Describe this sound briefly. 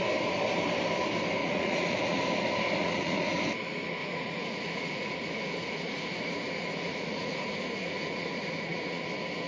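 Gas forge burner running with a steady rush and a faint high whistle.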